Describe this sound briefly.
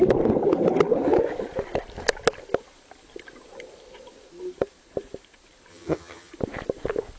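Underwater sound of a scuba diver's exhaled bubbles gurgling up past the camera.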